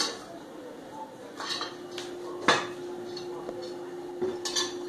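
Dishes and utensils clattering in a stainless steel sink as a baby's hands knock them about: a few separate knocks, the loudest a sharp clank about two and a half seconds in. A faint steady hum starts about two seconds in.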